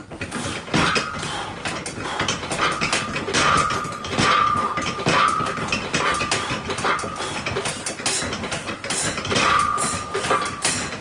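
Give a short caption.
Metal weight plates and the steel frame of a home bench's leg attachment clanking with each rep, many of the knocks leaving a short metallic ring.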